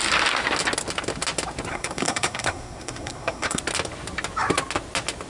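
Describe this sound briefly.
A wood fire being lit in a smoker's firebox.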